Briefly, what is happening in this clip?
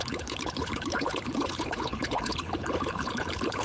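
Bubbles blown through a metal straw into a cup of water.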